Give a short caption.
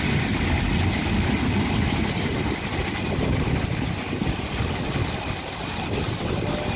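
Alstom TFS low-floor electric tram passing close by on street track: a steady rolling rumble and hiss of wheels on rail.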